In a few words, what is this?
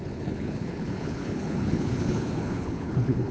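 ocean waves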